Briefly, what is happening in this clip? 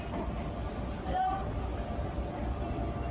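A ship's engine running, a steady low rumble.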